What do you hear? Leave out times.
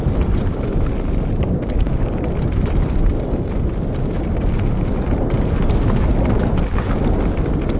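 Mountain bike descending a dirt trail: a steady low rumble of wind on the microphone mixed with tyre noise on dirt and leaves, and the bike rattling and knocking over bumps.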